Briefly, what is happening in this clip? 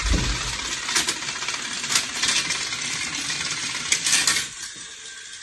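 Battery-powered toy trains running along plastic track.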